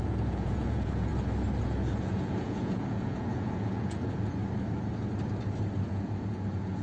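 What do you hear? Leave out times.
1957 Ford Thunderbird's V8 running as the car is driven, heard from inside the cabin with road noise.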